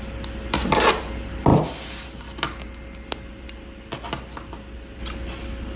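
Scissors and a roll of double-sided stabilizer tape handled on a hard tabletop. A soft swish, then a sharp knock about one and a half seconds in, then a few light clicks and scrapes as the scissors are picked up and cut the tape.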